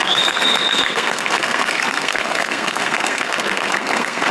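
Audience applauding, with a high held tone sounding over the clapping for about the first second.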